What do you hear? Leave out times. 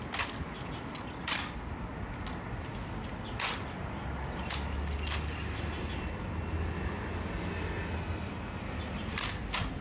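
A series of sharp clicks and knocks at irregular intervals, some close together.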